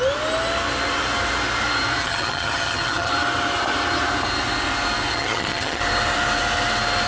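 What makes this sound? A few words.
vacuum cleaner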